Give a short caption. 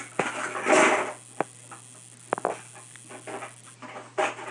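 Babies handling plastic toys: scattered sharp clicks and clatter of large plastic building blocks and a clear plastic container.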